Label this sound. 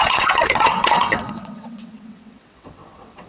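dishwasher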